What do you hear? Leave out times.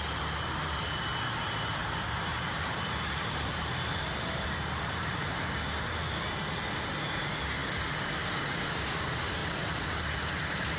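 Blue Angels F/A-18 Hornets' jet engines running as the jets taxi, a loud steady rush with a high-pitched turbine whine over it.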